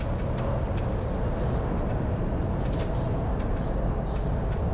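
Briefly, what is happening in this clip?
Steady wind rumble on the microphone and tyre noise from a Citi Bike being ridden along a paved bike path. The noise is loud, even and deepest in the low end, with no breaks.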